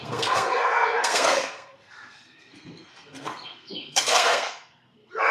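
Garden soil mix being dug from a heap with a hand tool and tipped into a plastic drum: a rushing, scraping pour lasting over a second early on, then two shorter sharp scrapes and pours near the end.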